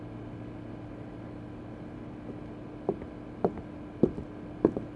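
Steady machine hum from bitcoin-mining rigs running, with a constant low drone. From about three seconds in, footsteps approach: about six hard steps, roughly two a second.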